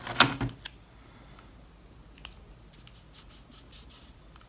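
Brief papery rustle and scrape in the first second as blue masking tape is handled and pressed around a nail on a cardboard toilet-paper roll, followed by a few faint small clicks.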